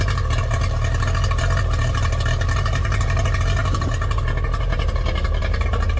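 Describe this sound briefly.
Boat outboard engine idling steadily out of the water with the choke off, running smoothly on cooling water fed from a garden hose.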